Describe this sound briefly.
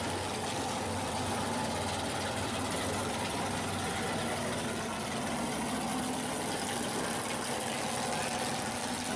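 Drag cars' engines running at low speed and idling as they roll through the pits.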